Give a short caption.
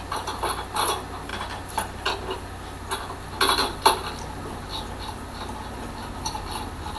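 Scattered light metallic clicks and clinks from nuts being run onto and tightened on the U-bolt clamp of a trailer winch mount.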